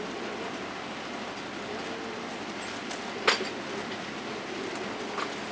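Steady outdoor background hiss, with one sharp click a little past halfway.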